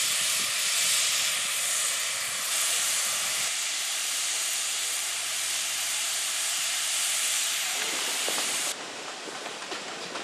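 Ivatt Class 2MT steam locomotive moving off with a loud, steady hiss of steam from around its cylinders. About eight and a half seconds in, this gives way to the sound from a moving carriage: running noise broken by many sharp clicks of wheels over the rails.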